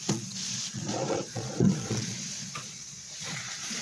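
Mostly quiet, with a few faint knocks and crinkles from a plastic bottle being squeezed and handled over a model volcano; two short knocks stand out, one just after the start and one under halfway through.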